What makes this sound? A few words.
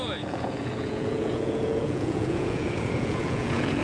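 car engine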